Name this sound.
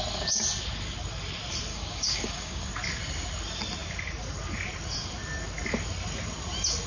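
bird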